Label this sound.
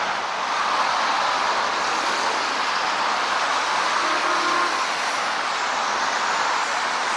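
road traffic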